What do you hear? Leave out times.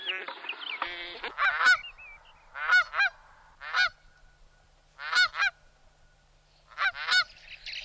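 Geese honking.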